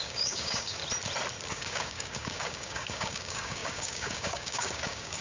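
Hoofbeats of a horse cantering on sand arena footing, a steady repeating rhythm of thuds.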